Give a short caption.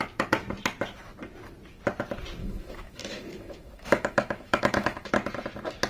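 Clear plastic packaging crinkling and tearing under the hands as a small toy is unwrapped.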